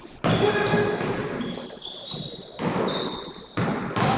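Basketball game on a hardwood gym floor: many short, high sneaker squeaks, with the ball bouncing and an echo in the large gym.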